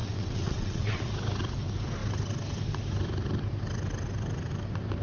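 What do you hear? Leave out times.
Domestic cat purring steadily and faintly.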